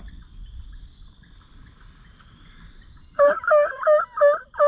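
Turkey calling: a run of about five loud hen-turkey yelps, evenly spaced at about three a second, each note breaking from a higher to a lower pitch. The run starts a little over three seconds in, after faint background.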